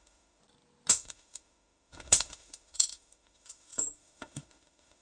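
Handheld spring-loaded impact driver snapping against a flat piece of metal held on a die-cast metal toy body, about five sharp clicks roughly a second apart with a few lighter ticks between. Each snap knocks at a bowed-in dent to flatten the body.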